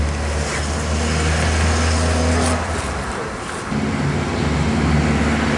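A fire engine's engine running steadily with a low, even hum. It dips briefly about three seconds in, then picks up again.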